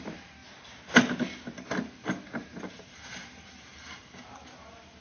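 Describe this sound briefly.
Plastic tub knocking and scraping as an elephant calf rummages in it with its trunk.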